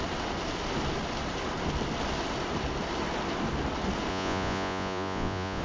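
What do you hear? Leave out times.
Steady rush of heavy storm rain and wind on a moving car, heard from inside, with the car's low engine and road hum underneath.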